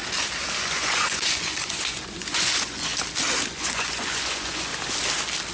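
Footsteps rustling through dry leaf litter, with a few sharp crackles between about a half and two and a half seconds in.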